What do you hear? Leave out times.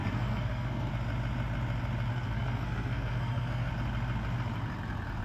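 Toyota LandCruiser 200 Series' 4.5-litre twin-turbo V8 diesel idling steadily, heard close up from underneath the vehicle. The engine is kept running with the transmission at operating temperature so the automatic transmission fluid level can be checked at the check plug.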